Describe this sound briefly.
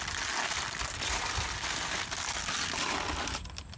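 Clear plastic packaging bag crinkling and rustling as a folded t-shirt is worked out of it.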